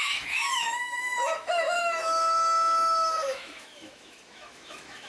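A rooster crowing once: one long crow, about three seconds, that climbs at first and then holds a steady high note before breaking off.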